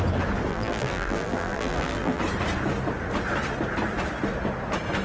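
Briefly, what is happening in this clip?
Freight train of tarp-covered wagons rolling past, its wheels clattering and clicking irregularly over the rails with a steady rumble.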